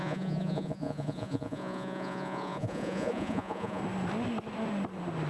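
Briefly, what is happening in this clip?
Ford RS200 Group B rally car's turbocharged four-cylinder engine running hard.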